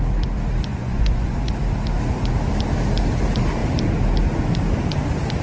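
Latto-latto clacker balls knocking together in a steady rhythm, about two and a half clacks a second. Under it runs a loud, steady low roar of heavy surf and wind.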